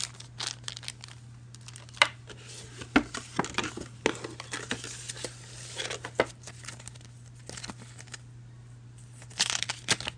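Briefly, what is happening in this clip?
Hands handling toy-drone packaging.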